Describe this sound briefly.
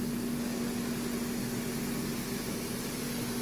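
Bucher CityCat compact street sweeper running: its engine and suction fan give a steady hum over an even hiss of brushes and suction.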